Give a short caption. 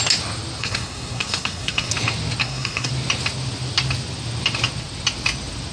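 Irregular sharp metallic clicks and ticks of a socket wrench being ratcheted and handled as a front-hub axle nut is run back on, some clicks coming in quick runs.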